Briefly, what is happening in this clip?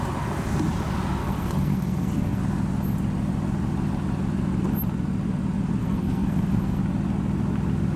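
2019 Aston Martin Vantage's twin-turbo V8 idling steadily.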